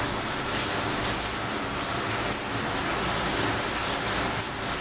almost distant storm soundscape with rain, São Sebastião da Grama - SP, Brasil - almost distant storm soundscape with rain
This soundscape archive is supported by Projeto Café Gato-Mourisco – an eco-activism project host by Associação Embaúba and sponsors by our coffee brand that’s goals offer free biodiversity audiovisual content.
5 April 2022, 18:46